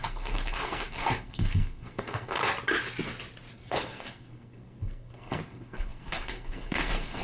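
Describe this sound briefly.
Foil trading-card pack wrappers crinkling and tearing, with hard plastic card holders handled and set down, in irregular short rustles and a few sharp clicks.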